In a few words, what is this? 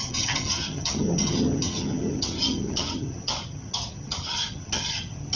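wok stirring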